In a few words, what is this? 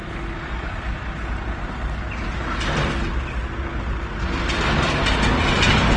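van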